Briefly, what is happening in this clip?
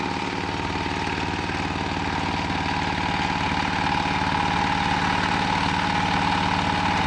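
Zubr 15 hp mini tractor's engine running steadily under load, driving a rear rotary tiller through the soil.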